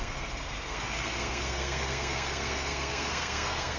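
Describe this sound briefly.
Tipper truck's diesel engine running steadily, driving the hydraulic pump that extends the HYVA telescopic cylinder to raise the dump body.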